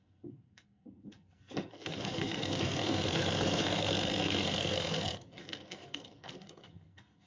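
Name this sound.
sewing machine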